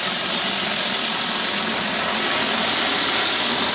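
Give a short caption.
Pressure washer's engine running steadily, with the even hiss of water jetting from a 14-inch B.E. Whirlaway surface cleaner as it is worked over concrete.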